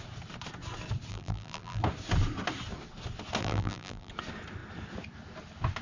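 Cloth rag rubbing over a chainsaw's housing, with occasional light knocks and clicks as the saw is handled and turned on the bench.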